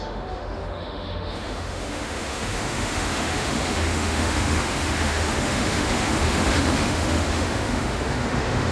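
Small birds give a few short chirps in the first second or so and again near the end, over a steady rushing noise that swells during the first few seconds and then holds.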